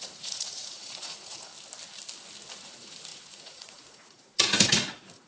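Egg-dipped bread rolls sizzling and crackling in melted butter in a frying pan as they are turned over on their skewers, with a short, louder burst about four and a half seconds in.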